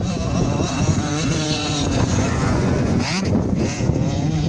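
KTM 65 two-stroke motocross bike engine revving up and down as it is ridden through the sand, its pitch rising and falling through the gears.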